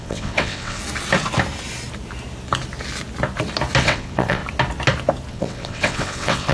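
Wooden spatula stirring and scraping thick, nearly cooked ube halaya in a stainless steel saucepan, with irregular soft scrapes and clicks of wood against the pan.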